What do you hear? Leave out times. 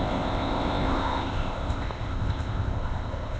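Single-cylinder engine of a Hero XPulse Rally dirt motorcycle running while under way on a rough gravel track.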